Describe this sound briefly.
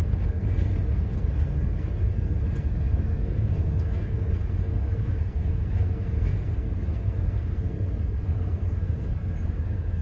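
Low, steady rumble inside the cabin of an Airbus A380 rolling on the ground after landing.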